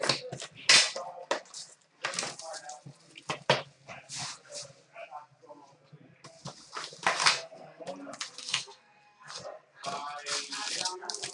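Trading-card box and card stacks being handled on a glass counter: irregular sharp taps and knocks of cardboard and cards set down on the glass, with rustling and sliding of packs in between.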